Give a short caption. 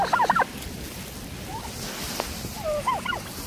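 Heritage black turkey toms gobbling.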